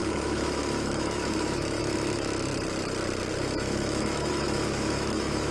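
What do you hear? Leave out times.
1937 Sears Waterwitch 2.5 hp two-stroke outboard motor running steadily under way, pushing a small boat.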